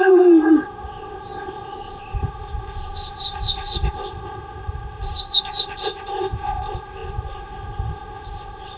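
A loud, short howl that wavers and falls in pitch, ending about half a second in. Then a small bird sings two quick runs of high, repeated chirps, about four a second.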